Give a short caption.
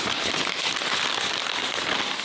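Thin plastic bag crinkling and rustling as hands unwrap it.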